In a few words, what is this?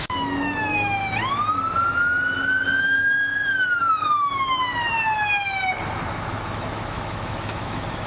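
siren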